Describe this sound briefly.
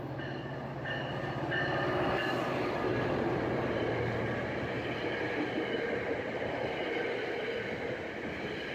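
Passenger train rolling past close by at a station: locomotive and coaches with wheel clatter and steady squealing tones.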